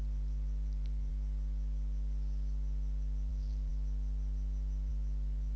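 Steady low electrical mains hum, one low drone with evenly spaced overtones, unchanging throughout, with a faint single click about a second in.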